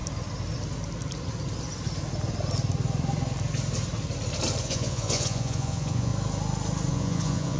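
An engine running steadily at idle, a low, rapidly pulsing hum, with a few brief high-pitched clicks about three and a half to four and a half seconds in.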